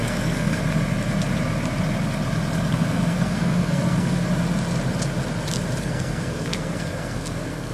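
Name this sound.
pickup truck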